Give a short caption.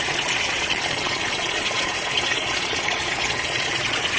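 Water trickling steadily into a garden pond, with a faint low hum coming and going.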